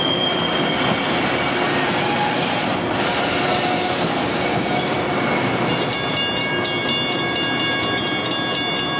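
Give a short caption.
Steel wheels of Metra gallery-type bilevel commuter coaches squealing against the rails as the train rolls steadily through a tight curve, over a continuous rumble of wheels on track. The squeal comes as high sustained tones, one after another.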